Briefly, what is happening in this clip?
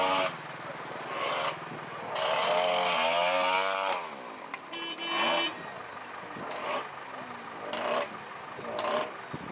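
Road traffic: vehicle engines running close by.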